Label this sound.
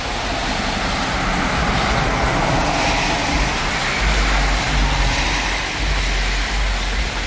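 rain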